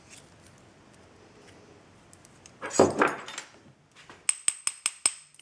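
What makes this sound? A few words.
hammer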